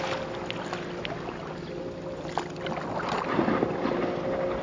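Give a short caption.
Paddle strokes and water splashing and dripping around an inflatable PVC kayak as it glides in toward the bank, with wind on the microphone.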